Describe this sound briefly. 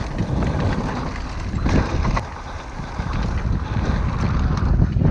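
Wind buffeting the microphone and tyres rolling over a dirt trail at speed, with frequent short clatters and knocks as the e-mountain bike rides over bumps.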